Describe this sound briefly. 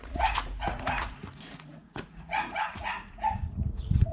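A dog barking in three short bouts of quick barks with pauses between, at draft horses it has not yet met.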